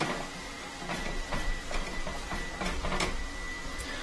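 A rag rubbing over the surface of a hot cast iron skillet, spreading a light coat of seasoning oil, with a few light irregular knocks of the pan against the stove grate as it is handled.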